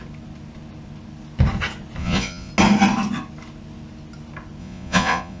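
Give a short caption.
Kitchen knife chopping Gouda cheese into cubes on a wooden cutting board: a handful of separate knocks of the blade on the board.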